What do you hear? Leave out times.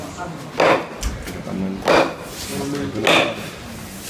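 Wood chisel struck with a wooden stick, cutting a round hole in a plywood sheet.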